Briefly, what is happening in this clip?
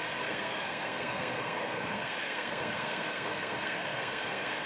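Heat gun blowing hot air steadily.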